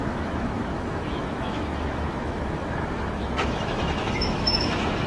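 Steady low rumble of a distant jet airliner's engines as it flies its landing approach with gear down. A brief click about three and a half seconds in and a faint high chirp near the end.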